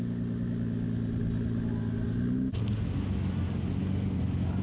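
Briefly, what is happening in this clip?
Cars' engines running as they drive slowly past.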